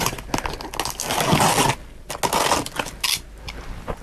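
Packing tape on a cardboard shipping box being slit and torn open, with cardboard scraping and rustling; a steady run of tearing for about two seconds, then scattered clicks and a short sharp rip near the end.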